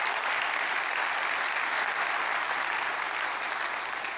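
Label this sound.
applause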